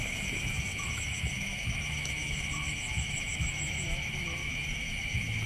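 Night insect chorus: crickets keep up a steady high buzzing with a fast, even trill above it.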